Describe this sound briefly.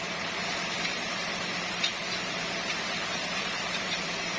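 Large sawmill log band saw running steadily: a constant mechanical drone with a low hum under it and no change in pace.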